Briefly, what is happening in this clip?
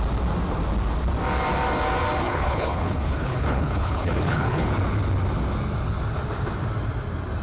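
BNSF diesel locomotive's multi-note air horn sounding a long blast, a short one and a long one.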